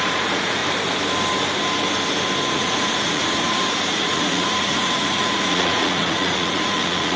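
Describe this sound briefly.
Steady, loud industrial noise from a steel scrap-melting furnace running while material is charged into it, with a steady high-pitched tone and a lower hum running through it.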